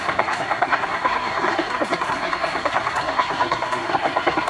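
Metal lathe running while a 3/16-inch twist drill in the tailstock chuck bores a shallow center hole into a spinning cold-rolled steel round bar: a steady machine sound with a fast, even pulsing.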